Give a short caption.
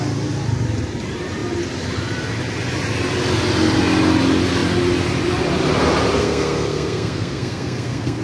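Passing road traffic: a steady hum of vehicle engines that swells several times as cars and motorbikes go by.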